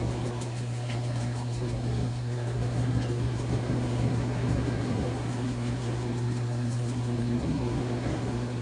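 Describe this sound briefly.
Steady low mechanical hum, like a fan motor.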